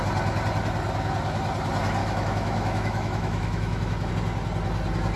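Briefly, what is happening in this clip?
UD Nissan V8 diesel truck engine running steadily, its low even firing unbroken.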